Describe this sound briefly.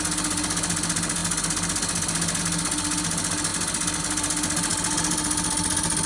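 PM Research No. 3 model steam engine running steadily on steam and driving a small generator: a rapid, even mechanical beat over a steady hiss and hum.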